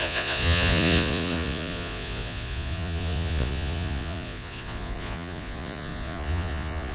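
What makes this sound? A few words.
car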